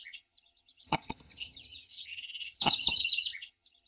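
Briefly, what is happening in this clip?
Birdsong.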